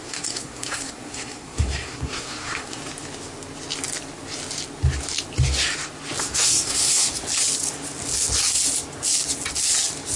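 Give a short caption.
Mixing rice flour into mashed sweet potato dough in a glass bowl and kneading it by hand: a run of short scraping and rubbing strokes.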